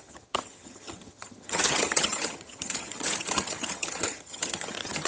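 Clear plastic saree packets crinkling and rustling as they are handled and moved. A couple of sharp crackles come first, then steady crinkling from about one and a half seconds in, loudest near the end.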